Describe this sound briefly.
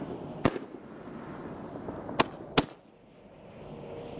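Chroma XL reloadable canister artillery shells being fired one after another: a long run of sharp bangs from launches and bursts.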